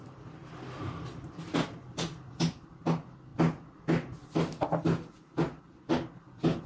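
Metal spoon clinking against a glass mixing bowl while scooping a thick vegetable batter, about a dozen sharp clinks at roughly two a second starting a couple of seconds in.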